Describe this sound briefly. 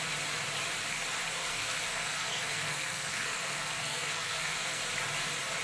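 Bathroom tap running at full flow, a heavy stream of water splashing into a tiled tub filled to the brim: a steady rushing hiss.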